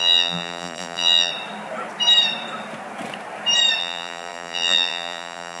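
A bird calling over and over, a short harsh note about once a second.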